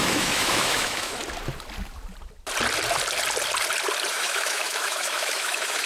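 Splashing, rushing water, with a splash at the start. About two and a half seconds in it cuts abruptly to a second steady stretch of running water, which fades out near the end.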